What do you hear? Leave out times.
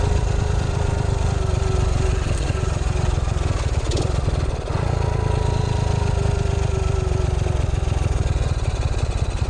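Freshly overhauled Yamaha SRX two-stroke moped engine running under way.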